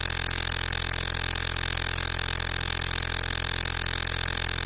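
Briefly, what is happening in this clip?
A steady, unchanging low drone, layered with several fixed tones and a hiss above it.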